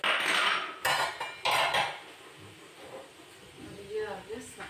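White crockery bowls and plates clattering as they are picked up and set down against each other, with three loud clatters in the first two seconds.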